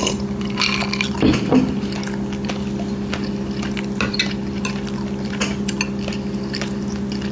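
A person drinking from a glass at the start, with a sharp knock a little before one and a half seconds in. Then scattered soft mouth clicks and chewing over a steady low hum.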